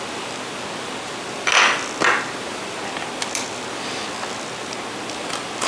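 Small hand tools and plastic parts clicking and tapping against a netbook's LCD bezel and the tabletop while the bezel's screw covers and retaining screws are removed. There are two sharp clicks about one and a half seconds in, the first the loudest, then a lighter click and a few faint taps.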